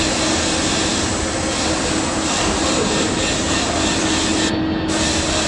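High-speed precision stamping press running continuously, a steady mechanical hum with a constant low tone underneath.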